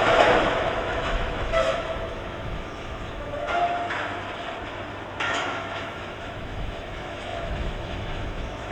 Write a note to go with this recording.
Liquigas bottling plant at work, from a distance. Difficult to record because of strong wind at Malta's south coast, (SD702, AT BP4025)